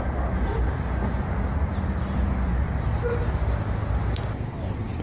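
Outdoor background: a steady low rumble with a few faint bird chirps, and one short sharp click about four and a half seconds in.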